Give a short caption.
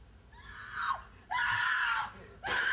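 Screaming in fright at the sight of a masked clown.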